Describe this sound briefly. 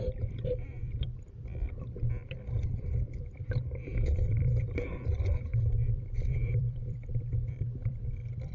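Muffled underwater noise through a handheld camera's housing: a steady low rumble with frequent knocks and scrapes as the housing bumps against the diver's scuba gear.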